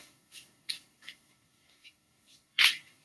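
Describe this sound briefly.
Tarot cards being shuffled by hand: a string of short, soft card snaps and slides at uneven intervals.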